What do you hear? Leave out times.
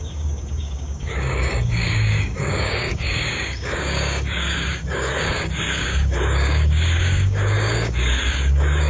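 A man's rapid breathing exercise.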